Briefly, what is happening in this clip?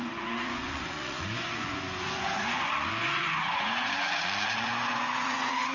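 Drift cars, BMW 3 Series among them, sliding sideways: engines revving up and down and tyres squealing under wheelspin.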